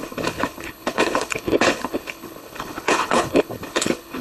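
Plastic DVD cases clicking, knocking and scraping against each other as a case is forced back into a tightly packed shelf and won't go in: a string of irregular clicks, loudest about three seconds in.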